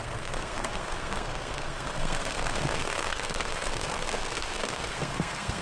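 Steady rain falling, with many separate drops tapping against surfaces.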